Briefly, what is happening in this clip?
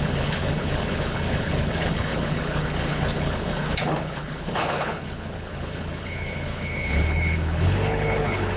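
Terex TX5519 telehandler's diesel engine running steadily while it works its boom.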